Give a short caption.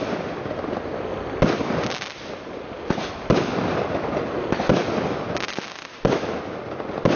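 Consumer 1.3G firework barrage cakes firing. The last shots of one cake end in a bang and a fading hiss.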